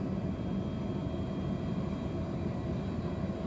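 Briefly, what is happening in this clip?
Steady jet aircraft noise on an airport apron, a hum with several held whining tones.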